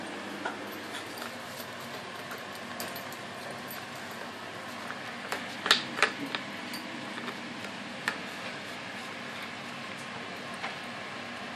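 A Shih Tzu licking and nosing a small plastic cream cheese tub across a tile floor: scattered sharp clicks and knocks, the loudest cluster about six seconds in, over a steady background hiss.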